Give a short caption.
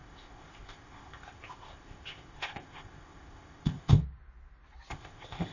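Gloved hands handling and opening a cardboard trading-card box: light scraping and rustling with scattered taps and knocks.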